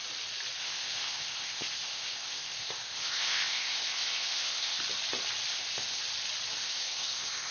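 Milkfish steaks sizzling in hot frying oil: a steady hiss with scattered small pops and crackles, growing louder about a third of the way in.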